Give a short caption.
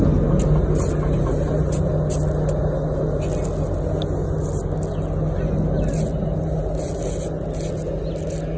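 A steady, low motor-like hum with scraping and rubbing noise close to the microphone.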